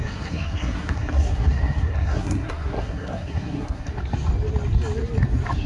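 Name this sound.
horse hooves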